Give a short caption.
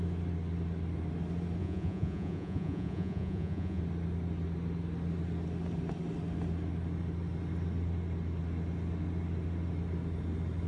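Turboprop airliner cabin noise in flight.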